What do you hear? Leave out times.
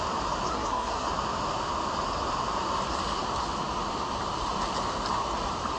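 Steady rushing of river water pouring over a low concrete weir, with wind buffeting the microphone.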